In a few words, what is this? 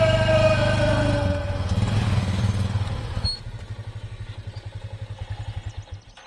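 jeep engine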